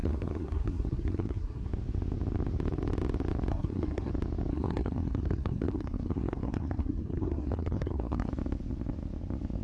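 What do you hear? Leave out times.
Distant roar of an Atlas V 511 rocket climbing after lift-off, from its RD-180 first-stage engine and single solid rocket booster. It is a loud, steady, deep rumble laced with crackling.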